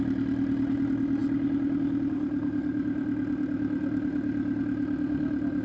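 Off-road buggy's engine idling steadily with an even pulsing hum, and one short sharp click near the end.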